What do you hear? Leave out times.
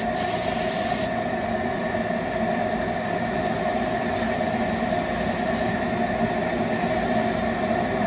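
Stain-removal spotting machine running steadily, with a steam gun hissing in bursts.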